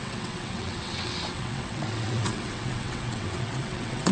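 A few sharp, separate ticks of a precision screwdriver and tweezers against tiny screws and the metal frame of a Samsung Galaxy S8, the loudest near the end, over a low steady hum.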